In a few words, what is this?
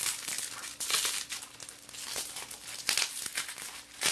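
bubble wrap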